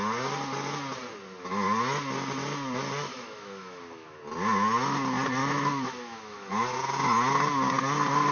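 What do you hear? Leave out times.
Dirt trail motorcycle engine revved hard in repeated bursts, its pitch swinging up and down again and again, as the bike struggles stuck on a slope with the rear wheel spinning and throwing smoke.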